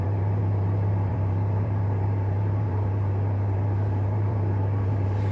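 Steady low hum with a faint even hiss behind it, unchanging throughout, with no distinct events.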